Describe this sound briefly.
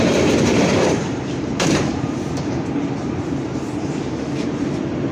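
Siemens Inspiro metro car's sliding door opening after its button is pressed: a click.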